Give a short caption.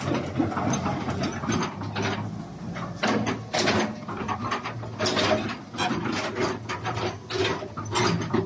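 Hitachi ZX130 crawler excavator's diesel engine running with a steady low hum, under irregular metallic clicks and knocks.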